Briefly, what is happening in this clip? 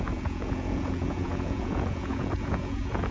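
Motorcycle engine running at a steady cruise with wind noise, heard from the rider's seat.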